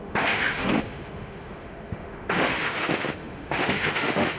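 Three short bursts of rapid-fire gunfire, each lasting under a second, from an AH-64 Apache's 30 mm chain gun, over a faint steady background.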